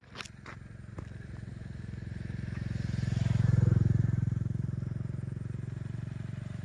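A motor vehicle engine hums past, getting louder to a peak about four seconds in and then fading. A few knocks from the phone being handled come near the start.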